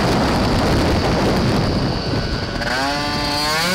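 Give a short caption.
Malossi 77cc two-stroke engine of a Piaggio Zip racing scooter running flat out, heard on board under heavy wind noise.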